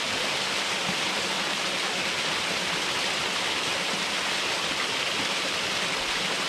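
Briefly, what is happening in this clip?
Waterfall running, a steady, unbroken rush of falling water.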